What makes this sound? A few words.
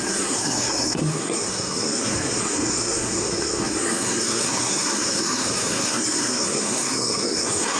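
blowtorch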